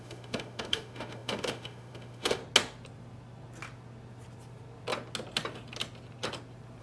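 Ink cartridges being pressed down into the print-head carriage of an Epson XP-5200 printer, giving a series of sharp plastic clicks and knocks. The loudest pair comes about two and a half seconds in, and another cluster comes a couple of seconds later. The click is the lock sound that shows a cartridge is seated properly.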